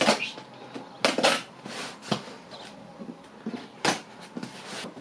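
A parcel being handled and opened by hand: irregular rustling and crinkling of packaging, broken by several short, sharper noises.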